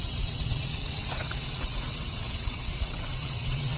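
Steady background hiss with a constant low hum underneath and no distinct events.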